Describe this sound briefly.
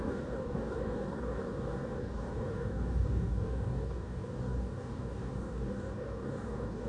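Renault Clio RS 200's turbocharged 1.6-litre four-cylinder engine pulling at speed, heard from inside the cabin under a heavy, steady rumble of tyres on the track surface and wind.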